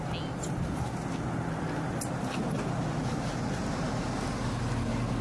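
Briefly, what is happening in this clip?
A vehicle engine running steadily.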